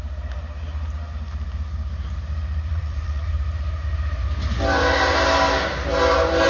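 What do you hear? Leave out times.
BNSF ES44AC diesel locomotive approaching with a low rumble that grows louder.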